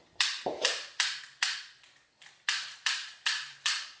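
A rapid series of about ten sharp cracks, each ringing briefly in a small room, in two runs with a short pause near the middle; a couple of duller thuds come in the first second.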